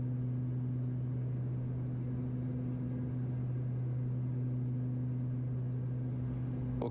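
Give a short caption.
Cockpit noise of a Beechcraft King Air's twin turboprops in the climb: a steady, loud drone of engines and propellers with a constant low hum tone.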